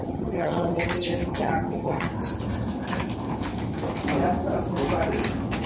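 A faint voice saying a few short words now and then, with soft scattered clicks and taps.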